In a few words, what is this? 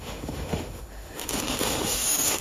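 plastic bag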